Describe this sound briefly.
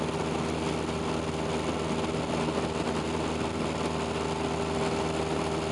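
Small high-wing plane's engine and propeller droning steadily in cruise, heard inside the cabin along with the rush of the airflow.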